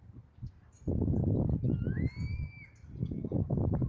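A person laughing close to the microphone in two bursts, about a second in and again near the end. Between them a short high squeal rises and then holds in the background.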